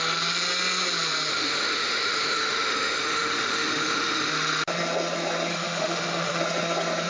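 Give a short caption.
Glass-jar countertop blender motor switching on and running at speed, beating eggs and sugar into a foam.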